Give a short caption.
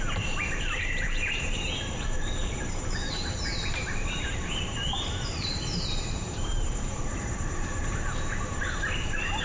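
Rainforest ambience: insects droning steadily at a high pitch, with birds chirping and calling on and off over it.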